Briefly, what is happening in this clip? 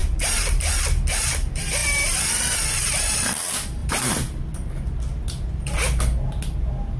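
Clicks and knocks of a cordless impact driver and screw being handled and set against a log.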